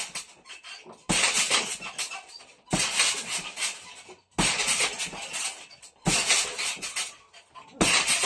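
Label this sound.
punching bag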